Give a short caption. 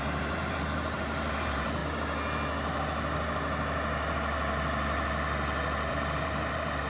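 Diesel engine of a Samsung wheeled excavator running steadily as the machine works.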